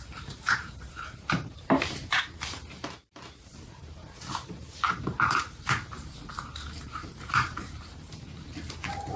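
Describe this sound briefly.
Screwdriver turning screws into a hot glue gun's plastic housing, with irregular clicks, squeaks and small knocks as the plastic shell is gripped and handled.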